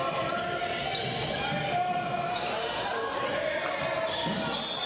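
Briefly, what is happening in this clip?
Basketball being dribbled on a hardwood gym floor during a game, with players' and spectators' voices calling out, all echoing in a large gymnasium.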